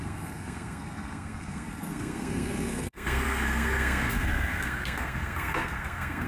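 Small motor scooter engine running as it rides towards the listener, growing slightly louder. After an abrupt break about two and a half seconds in, it runs louder and closer with a faint falling whine as it pulls up.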